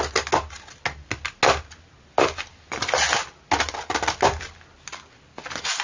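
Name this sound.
spatula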